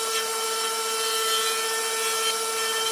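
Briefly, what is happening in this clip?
Jointer running with a steady machine whine while boards are pushed across its cutterhead, which planes the wood with a rasping cut. The cutting noise rises and falls as each board is fed through.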